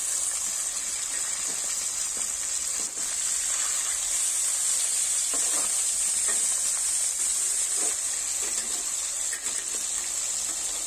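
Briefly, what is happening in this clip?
Marinated fish steaks frying in hot oil in a kadhai: a steady sizzle with a few small pops.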